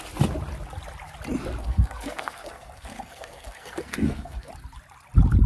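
A shallow creek trickling softly over rocks, with a few low thuds, the loudest one near the end.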